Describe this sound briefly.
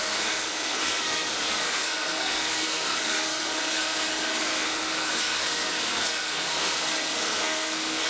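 Elio Valeri 4M/65E wood copy lathe working spinning wooden blanks: a steady hissing scrape of wood being abraded, over a faint machine hum that drops in and out.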